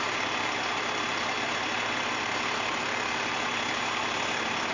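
Fire truck engine idling steadily.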